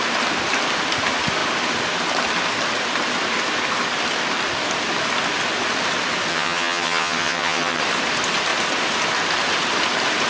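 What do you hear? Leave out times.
Steady rain falling on tree leaves: an even hiss of many small drops pattering, with no change in strength.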